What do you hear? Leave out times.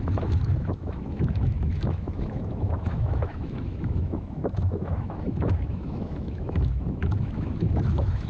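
Wind buffeting the microphone with a low rumble, over small irregular splashes of water slapping against a kayak hull.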